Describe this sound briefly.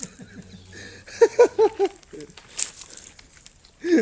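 Men laughing in two bursts of quick, short "ha-ha" syllables.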